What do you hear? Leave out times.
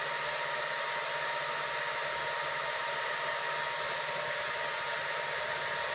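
Svarog REAL ARC-315 welding inverter running under a 200 A test load: a steady rush of cooling-fan air with a faint steady whine.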